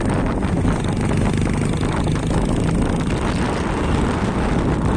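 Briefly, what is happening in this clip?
Motorcycle riding along a road, its engine running steadily under a constant rush of wind on the microphone.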